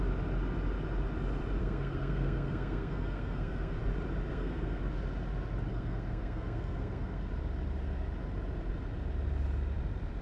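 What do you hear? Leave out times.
Kenworth semi-truck's diesel engine running loudly as the rig pulls slowly forward with a van trailer.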